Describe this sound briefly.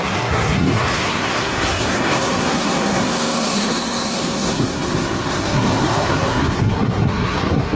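Jet engines of Airbus A320 airliners on landing approach.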